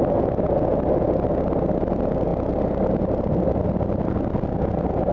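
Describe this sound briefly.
Cessna 172's piston engine and propeller heard from inside the cabin: a steady, even drone with a held tone, as the plane rolls along the runway.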